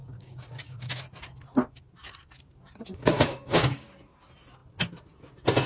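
Handling noises of raw bonito steaks and lemon slices being laid and pressed onto a foil-lined baking tray: a string of light taps and rustles, louder twice around the middle and again near the end, over a faint steady low hum.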